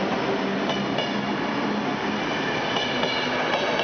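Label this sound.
train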